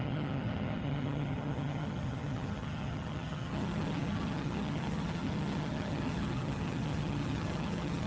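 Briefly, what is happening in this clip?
John Deere S690 combine harvesting corn, heard close up from outside the machine: a loud, steady rushing noise of the running machine and its corn head taking in standing stalks.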